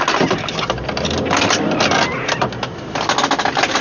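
A series of clicks, knocks and rustles of hands handling plastic parts in a car interior, as the removable handheld camera unit is put back into its charging dock low on the centre console.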